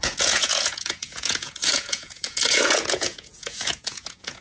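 Metallic foil wrapper of a Select basketball card pack being torn open and crinkled by hand: a quick run of rips and crackles, with the loudest tear about two and a half seconds in, dying away near the end.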